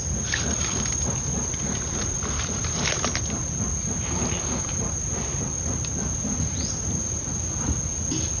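Steady high-pitched chorus of crickets, unbroken throughout. A brief cluster of sharp knocks comes about three seconds in.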